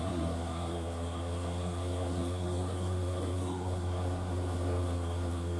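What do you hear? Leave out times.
Diesel truck engine labouring up a steep climb with a steady low drone, as a Hino container truck pulls past.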